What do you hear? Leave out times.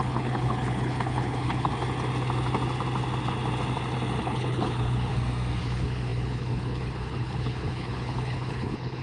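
Small Komatsu crawler bulldozer's diesel engine running steadily as the machine pushes soil with its blade.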